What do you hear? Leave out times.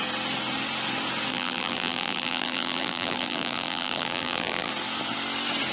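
Engine-driven brush cutter cutting grass, running continuously with its engine speed wavering up and down as it is swung through the grass.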